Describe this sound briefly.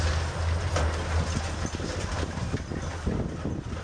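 Demolition excavator's diesel engine running with a steady low rumble, under repeated cracks and clatter of concrete and debris breaking away and falling, in several longer crumbling bursts.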